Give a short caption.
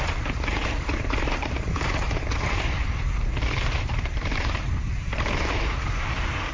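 Mountain bike clattering down concrete stairs: a rapid run of knocks and rattles as the tyres, frame and chain hit step after step, with wind rumbling on the action-camera microphone.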